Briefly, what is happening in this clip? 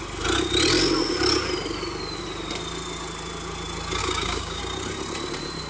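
Modified off-road jeep's engine running at low speed as it crawls over rough ground.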